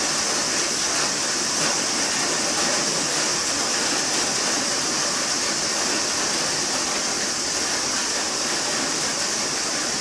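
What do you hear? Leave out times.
Steady outdoor background noise: a continuous high-pitched hiss over a fainter rushing sound, unchanging throughout, with no distinct knocks or calls.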